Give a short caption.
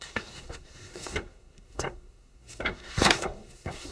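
A folded paper quick start guide being opened out and handled: paper rustling and crinkling in irregular bursts.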